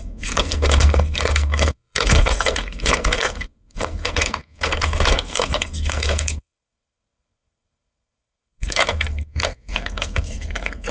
plastic toy foley
me messing around and making sounds with a plastic toy. recorded at my desk.
foley, hit, plastic, rustling, toy